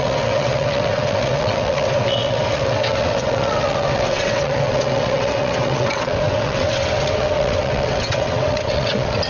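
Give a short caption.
Metal ladle and ceramic soup bowls clinking now and then as broth is ladled out of a large stockpot, over a steady droning hum with a low rumble.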